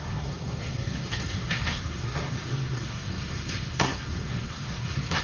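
Metal utensils clinking on a steel teppanyaki griddle: about five sharp clinks spread through, the loudest near the end, over steady background noise with a faint sizzle.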